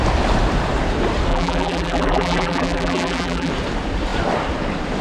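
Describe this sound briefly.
Sea waves washing onto a shingle beach, the hiss swelling and easing, with wind buffeting the microphone in a low rumble.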